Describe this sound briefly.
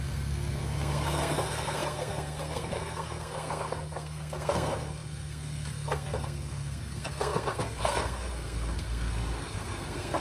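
Komatsu D20P bulldozer's diesel engine running steadily, its note shifting as the load changes.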